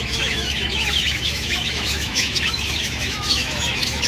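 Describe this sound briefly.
A flock of budgerigars chattering: a constant run of short, high chirps and warbles.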